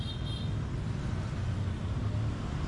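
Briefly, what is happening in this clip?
Steady street traffic, motor vehicles running past.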